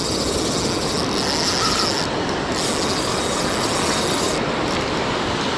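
Steady, loud rush of breaking surf and wind on the microphone, with the mechanical whir of a spinning reel being worked while a hooked fish pulls out line.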